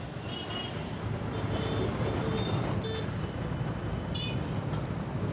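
Roadside traffic noise: a steady hiss, with short, high vehicle horn toots several times.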